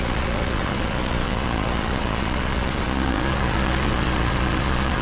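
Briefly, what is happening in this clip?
Argo Aurora 8x8 950 amphibious ATV engine running steadily under load. Its pitch shifts up and down several times.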